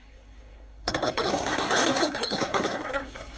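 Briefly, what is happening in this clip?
Plastic rubbish bags rustling as they are rummaged through in a wheelie bin, with occasional sharp knocks.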